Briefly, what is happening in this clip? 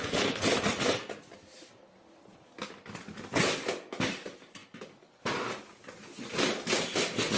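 Metal clattering and scraping as a stepladder and galvanized steel trash cans are handled and moved on a concrete floor: a run of separate knocks and longer scrapes.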